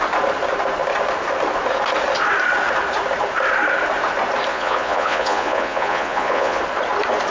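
A bird calls twice, two short calls about a second apart, over a faint steady outdoor hiss with scattered light ticks.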